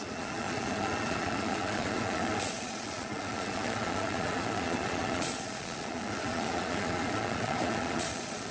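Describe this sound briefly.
Automatic toilet-paper roll cutting machine running steadily, a loud machine noise with a constant whine made of several steady tones.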